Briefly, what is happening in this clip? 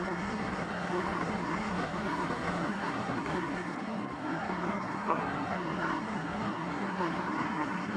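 Boat engine idling steadily with an even drone, and a few light knocks over it.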